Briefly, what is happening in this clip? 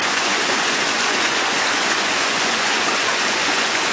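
Small shallow stream running steadily, an even rush of water, with an occasional faint click.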